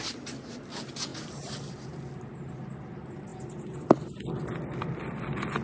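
Handling noise as a phone camera is moved and set down: soft rustles and light taps, then one sharp knock about three and a half seconds in, over a steady low background hum.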